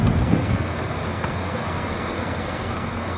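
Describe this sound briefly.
Steady road traffic noise.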